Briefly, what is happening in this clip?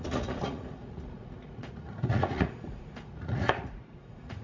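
Chef's knife slicing carrots into rounds on a wooden cutting board, a series of separate knocks of the blade against the wood, after carrot pieces are dropped into a stainless steel steamer basket.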